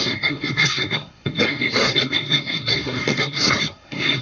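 Coarse salt crystals being ground against a stone grinding dish (cobek): an irregular gritty scraping and crunching, with a short pause about one and a half seconds in.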